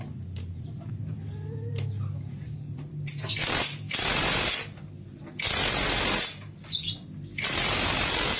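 Cordless impact wrench hammering on the clutch centre nut of a Honda CB150R engine to break it loose. It runs in four bursts of just under a second each, starting about three and a half seconds in, with a short blip between the third and fourth.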